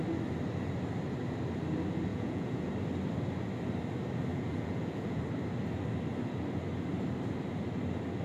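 Machinery running: a steady, even rumble with a faint high whine on top.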